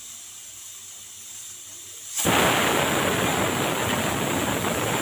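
Pressure cooker hissing as it releases steam: a steady hiss that becomes much louder about two and a half seconds in.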